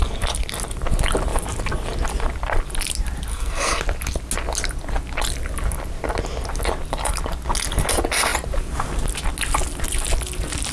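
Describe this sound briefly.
Close-miked chewing and wet mouth sounds of someone eating mutton curry and vegetable pulao by hand, with a steady run of lip smacks and small clicks.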